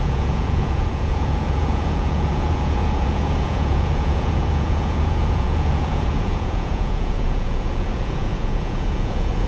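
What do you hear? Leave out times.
Cessna 172's propeller and piston engine droning steadily, heard from inside the cabin during a descent to land.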